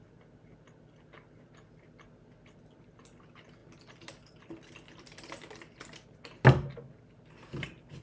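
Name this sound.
chewing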